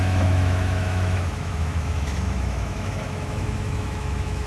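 Vehicle engine running with a steady low hum as a small hatchback is loaded onto a flatbed recovery truck. The hum is a little louder for the first second and a half, then settles.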